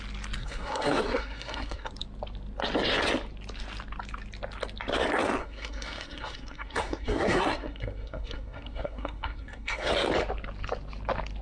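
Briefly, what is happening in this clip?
Close-miked wet chewing, biting and sucking on braised beef knee bones with tendon, in irregular bursts of varying loudness, played at double speed.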